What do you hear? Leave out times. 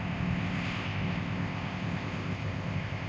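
Engine of a moving vehicle running steadily, heard from inside its cab: a loud, constant low drone with road noise over it.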